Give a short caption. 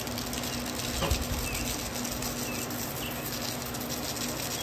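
Barbecue seasoning shaken from a shaker bottle, a soft patter of granules falling onto raw meatballs and butcher paper. A few faint bird chirps come and go over it.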